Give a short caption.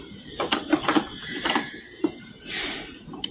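Scattered light clicks and taps of small metal parts being handled as a rear brake cable is loosened at its brake and worked free, with a folding hex-key tool in hand.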